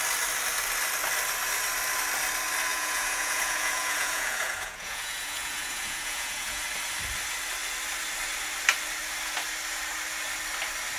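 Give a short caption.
LEGO Technic Power Functions XL motor whirring steadily through its gear train as it slews the model telehandler's crane superstructure round on the chassis.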